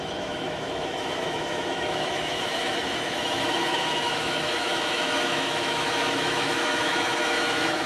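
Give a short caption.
Ryobi 9-inch benchtop band saw running, its blade cutting through an elk antler. A steady motor hum goes on throughout.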